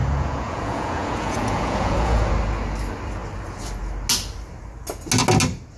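Double-row steel timing chain being handled over the camshaft sprockets: soft rustling at first, then a sharp metallic click about four seconds in and a brief loud burst of clinking rattles a second later.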